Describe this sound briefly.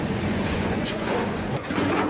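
Resistance seam welding machine running as its water-cooled copper wheel electrodes roll along a steel fuel tank's seam: a steady low electrical buzz under a hiss.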